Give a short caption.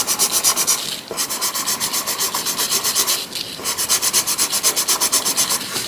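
Colored pencil shading on drawing paper.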